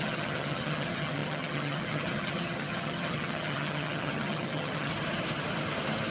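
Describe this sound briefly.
Claas Lexion 450 combine harvester running steadily while harvesting: a constant engine hum over a wide rushing noise.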